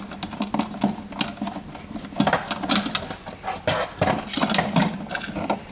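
Flat-head screwdriver turning out a light switch's mounting screw: a fast, irregular run of small clicks and scrapes, thickest in the middle, then the switch rattling as it is pulled out of the wall box near the end.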